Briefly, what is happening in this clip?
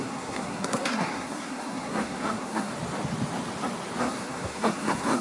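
Honey bees buzzing steadily around an open hive being worked with a smoker, with a few light clicks and knocks from the hive frames.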